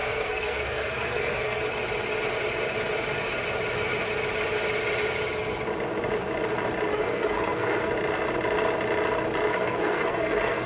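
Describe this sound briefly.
Benchtop drill press running steadily as a DeWalt multi-step cobalt bit cuts into half-inch AR500 hardened steel plate under steady downward force.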